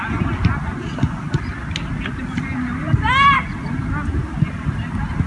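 Two loud honking calls, each about half a second long and about three and a half seconds apart, over a steady low rumble.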